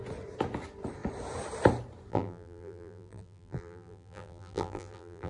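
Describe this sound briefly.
Rubber-soled basketball sneakers shifting and stepping on a hard floor: a scattered string of faint, soft taps and scuffs as the feet turn.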